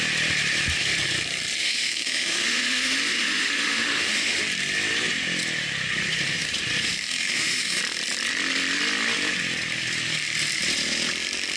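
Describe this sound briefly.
Motocross bike engine heard up close from an onboard camera, its revs climbing and dropping over and over as the rider works the throttle and gears around the track.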